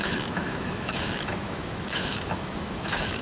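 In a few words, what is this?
ratchet wrench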